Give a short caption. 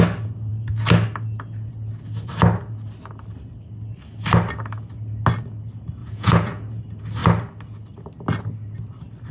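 Chinese cleaver chopping vegetables on a wooden cutting board, cutting carrots into chunks.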